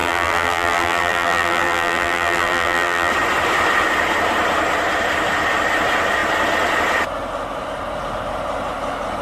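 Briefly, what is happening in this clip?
Diesel locomotive engine sound of a BB 75000 starting up.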